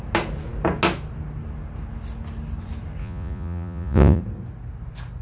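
Hard objects handled in a workshop: a few light clicks in the first second, then one loud thunk about four seconds in, over a low steady hum.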